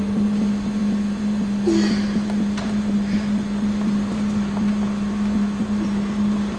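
A steady low hum, a single held tone, that cuts off about six and a half seconds in.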